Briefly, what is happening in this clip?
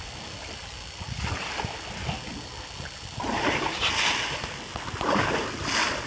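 Sea water splashing and slapping against a fishing boat's hull over a steady low wind rumble on the microphone.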